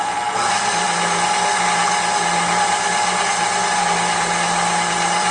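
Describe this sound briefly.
Electric mixer motor running steadily, whipping juice concentrate while pectin is added, with a constant whirring hum.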